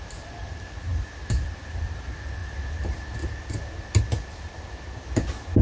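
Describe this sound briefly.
Irregular light clicks and taps of a Ford F350 fuse box's plastic parts being handled and clipped together during reassembly, with four louder knocks spread through.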